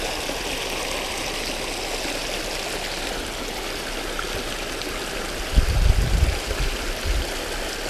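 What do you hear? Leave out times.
River water rushing and splashing over rocks in a steady flow.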